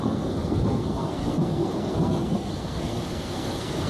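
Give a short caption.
Thunder rolling and crackling with steady rain.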